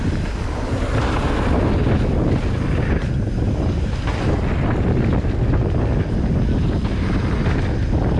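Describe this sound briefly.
Wind rushing and buffeting over the microphone of a camera carried by a rider descending on a downhill mountain bike, mixed with the tyre and trail noise of the ride. The noise is steady and heavy in the lows, with a few brief dips.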